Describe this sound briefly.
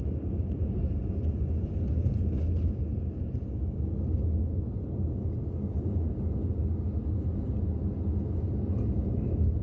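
Car driving on a paved road, heard from inside the cabin: a steady low rumble of engine and tyre noise.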